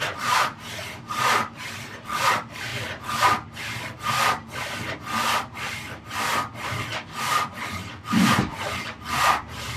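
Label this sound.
hand saw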